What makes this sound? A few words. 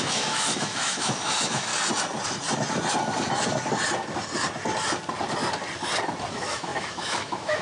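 train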